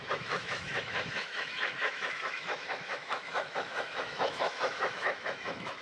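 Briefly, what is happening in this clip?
SR U class 2-6-0 steam locomotive pulling away with its train, a steady rhythmic exhaust beat over the hiss of steam. The beat grows a little fainter as it draws away.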